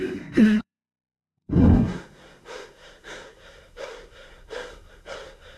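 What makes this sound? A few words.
breathing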